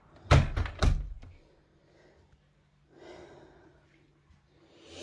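A door being shut: two loud thumps about half a second apart near the start, followed by faint rustling.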